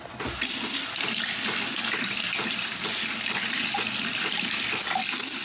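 Tap water running through a hose into a top-loading washing machine tub full of clothes, filling it by hand: a steady rush of water that starts about half a second in.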